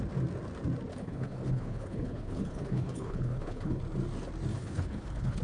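Rain pattering on a car, heard from inside the cabin, over the low, pulsing hum of the car's idling engine.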